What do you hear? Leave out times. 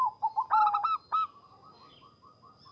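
Zebra doves calling.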